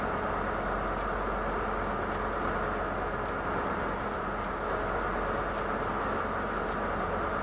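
Fishing boat's engine running steadily while the boat is underway, a loud, even noise that cuts out for about half a second at the very start.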